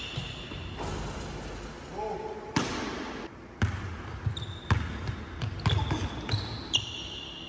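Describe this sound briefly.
Basketball bouncing repeatedly on a hardwood gym floor during dribbling, with frequent short high-pitched squeaks of sneakers on the wood as players cut and stop.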